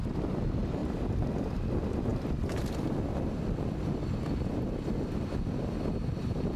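Wind rushing over the microphone of a camera mounted low on a moving electric bike, with steady tyre and road rumble. There is a brief rattle about 2.5 seconds in, and a faint high steady whine comes in about halfway through.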